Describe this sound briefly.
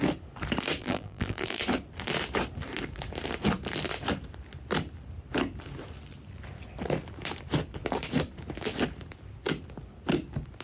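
Fluffy slime being pressed and stretched by hand.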